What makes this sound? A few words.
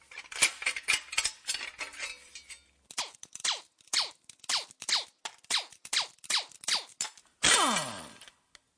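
impact wrench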